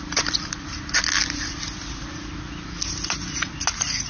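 A small metal-bladed ramba (hand weeding tool) scraping and chipping into dry, hard-baked soil to dig out garlic: irregular sharp scrapes and crunches, several in a few seconds, over a low steady rumble. The ground is so dry that the digging is hard going.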